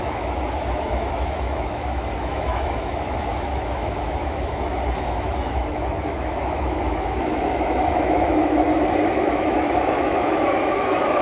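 Singapore MRT CT251 train running between stations, heard from inside the carriage: a steady rumble and rush of running noise. About seven seconds in, a whine of several steady tones comes in and the sound grows a little louder.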